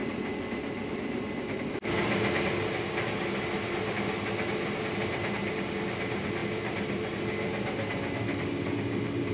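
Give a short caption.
Combine harvester running steadily while cutting wheat.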